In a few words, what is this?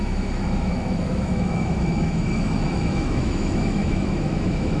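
jet airliner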